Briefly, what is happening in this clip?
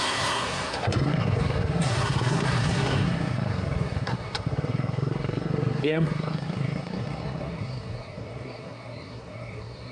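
Small motorbike engines starting and running as a group rides off.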